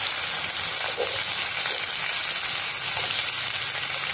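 Sliced onions sizzling as they fry in hot oil in a metal kadai, a steady crackling hiss, with a metal spatula stirring them now and then.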